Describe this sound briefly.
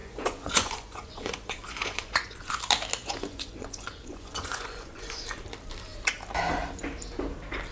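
A person chewing and biting mouthfuls of rice and curry eaten by hand, close to the microphone.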